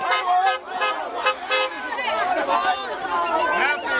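A crowd of many voices shouting and chattering at once, close around a car.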